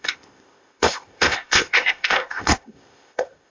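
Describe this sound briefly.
Computer keyboard keys clicking in an irregular run, heard over a video call. There are a couple of clicks.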